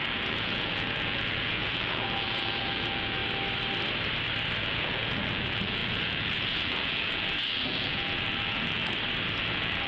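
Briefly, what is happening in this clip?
Steady, loud machinery noise of Techmik belt conveyors running, carrying wood offcuts and thin strips along the belts.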